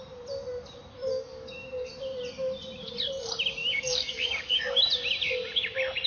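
Outdoor ambience of birds chirping: a steady series of short chirps repeated two or three times a second, joined by a busier mix of calls from about three seconds in, over a faint steady low tone.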